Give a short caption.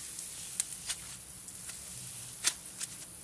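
Cloud butter slime (fluffy slime with clay mixed in) being stretched and squeezed in the hands, giving off faint, irregular crackles and small pops, about a dozen over the stretch.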